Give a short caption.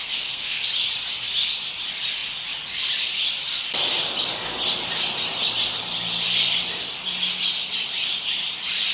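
A colony of cliff swallows chattering: many high calls overlapping without a break.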